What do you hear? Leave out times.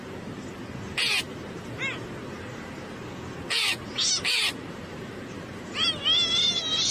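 Domestic cat meowing at a crow in short, sharp calls, about eight spread out.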